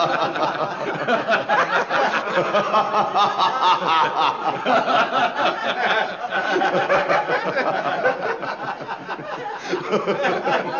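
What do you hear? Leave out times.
A group of men laughing together.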